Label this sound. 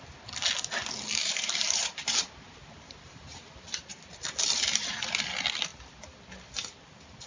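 masking tape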